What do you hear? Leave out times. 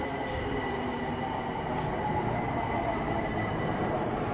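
Bombardier Electrostar electric multiple unit passing close by: its traction motors whine in several tones that fall steadily in pitch as the train slows, over the rumble and clatter of wheels on the rails.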